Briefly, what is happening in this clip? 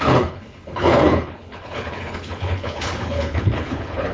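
Wheeled plastic trash bin being tipped and rolled across a concrete driveway.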